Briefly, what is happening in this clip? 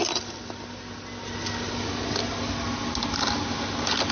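A Nissan Gloria's engine idles with a steady low hum.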